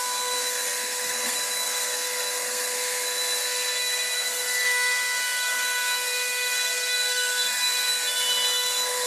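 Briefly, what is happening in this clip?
Table-mounted Makita RTC0700C trim router running with a steady high whine, its bearing-guided bit cutting the edge of a board as it is fed by hand.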